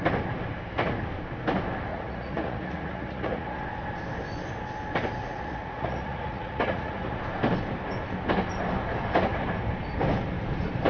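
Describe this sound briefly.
Running sound inside a JR East 651 series limited express motor car (MoHa 650) at speed, with a steady rolling rumble and motor hum from its MT61 traction motors.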